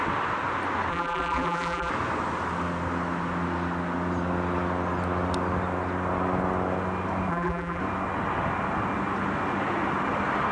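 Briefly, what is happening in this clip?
Airbus A330 twin-engine jetliner at takeoff thrust, lifting off and climbing out overhead.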